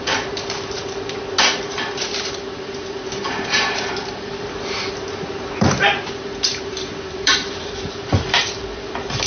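Metal tongs clinking and knocking against a stainless steel bowl as foil-wrapped roasted onions are dropped in: a handful of separate clinks, the loudest about five and a half seconds in.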